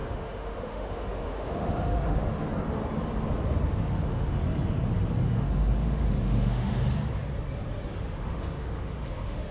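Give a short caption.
City street ambience with a low traffic rumble and passers-by talking.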